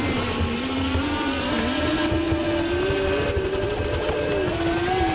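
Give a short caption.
Electric 6S RC speedboat running on the water, its brushless motor whining with a pitch that rises and falls as the throttle and the boat's distance change, over a steady rush of water.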